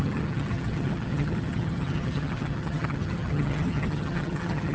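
Small motorcycle running steadily with two people riding, mixed with wind buffeting the microphone.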